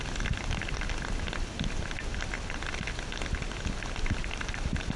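Hail mixed with rain falling steadily, a dense, irregular patter of small clicks and ticks as the pellets strike the ground and the wooden deck.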